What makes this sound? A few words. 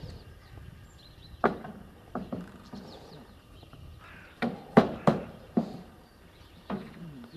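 hammer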